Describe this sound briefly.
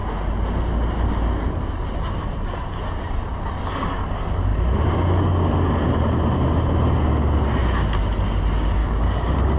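Four-wheel drive moving slowly over rough ground, its engine and running gear giving a steady low rumble.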